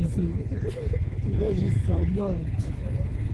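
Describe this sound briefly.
Several people talking over one another, in a language the transcript did not catch, over a steady low rumble of vehicle engine noise.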